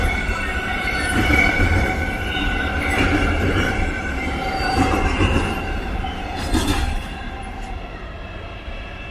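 Freight train of yellow covered wagons rolling past: a low rumble with several steady high-pitched tones from the wheels and a knock about every two seconds. It drops away about seven seconds in as the train moves off.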